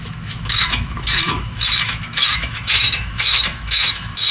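Hand ratchet with an 18 mm deep socket clicking in short runs, about two a second, as it is swung back and forth to loosen the outer tie rod nut on the steering knuckle.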